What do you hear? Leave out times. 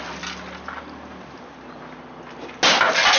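Water-filled glass fish tank smashed with a pole.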